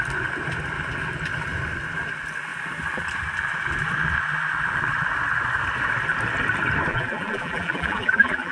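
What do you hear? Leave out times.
Muffled underwater sound through an action-camera housing: a steady hiss with gurgling bursts of scuba regulator exhaust bubbles that come and go, and scattered faint clicks.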